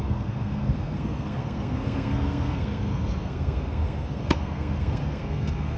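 A tennis racket strikes the ball on a serve, one sharp crack about four and a half seconds in, over a steady low rumble.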